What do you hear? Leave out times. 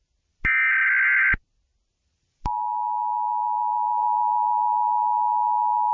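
Emergency Alert System broadcast tones.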